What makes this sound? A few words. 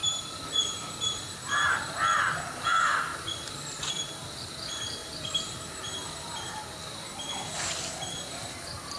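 crow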